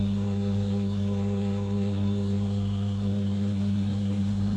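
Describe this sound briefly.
Electric hydraulic pump motor of a motorcycle lift running at a steady, unchanging hum while it raises a scooter.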